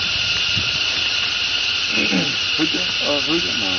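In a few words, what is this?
vocal calls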